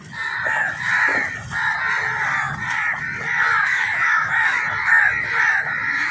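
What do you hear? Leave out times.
A flock of birds calling all at once, a dense chorus of overlapping calls with no gaps.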